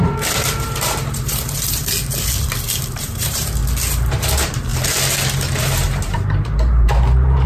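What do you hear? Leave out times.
Clear plastic wrapping rustling and crinkling as it is handled and unwrapped, with scattered clicks and knocks of things on a desk.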